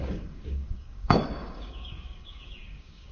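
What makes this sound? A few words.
metal clanks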